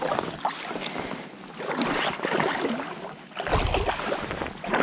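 Irregular water splashing and sloshing around a hooked trout being played close in, with wind buffeting the microphone from about two-thirds of the way through.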